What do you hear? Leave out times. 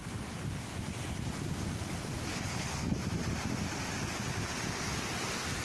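Wind buffeting the microphone: a steady rushing noise, heaviest in the low end, with no let-up.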